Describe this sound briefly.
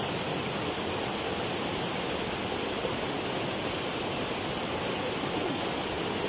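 Steady rushing of a waterfall pouring over rocks, with the stream running close by.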